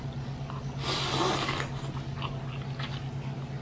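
A person slurping noodles in broth: one hissing slurp about a second in, followed by a few soft chewing and mouth clicks, over a steady low hum.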